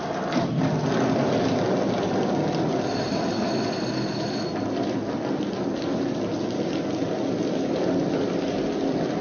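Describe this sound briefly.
Scattered light knocks and handling sounds.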